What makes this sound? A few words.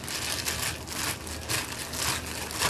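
crinkling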